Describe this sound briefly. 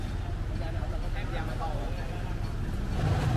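Street traffic: motorbike engines and a small truck running close by.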